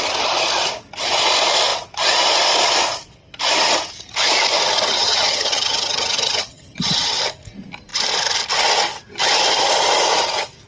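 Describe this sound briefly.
Toy RC rock crawler's small electric drive motor and gearbox whirring in bursts as it drives through dried corn kernels, the tyres churning and rattling the kernels. The sound cuts in and out sharply with the throttle.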